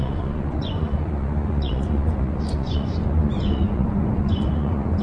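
A bird calling over and over, short chirps that each slide down in pitch, about two a second, over a steady low rumble.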